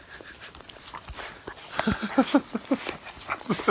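Tibetan mastiff puppies vocalising as they play and mouth at a person, with a quick run of short sounds, each falling slightly in pitch, starting about halfway through.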